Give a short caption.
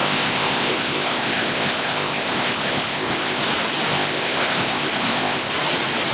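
Waterfall water rushing and splashing over rock cascades, a steady loud roar of white water.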